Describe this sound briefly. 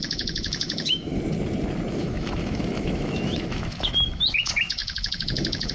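Songbirds singing.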